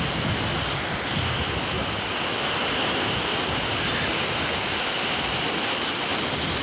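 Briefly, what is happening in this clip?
Sea surf washing onto a sandy beach: a steady rush of small breaking waves, with wind buffeting the microphone.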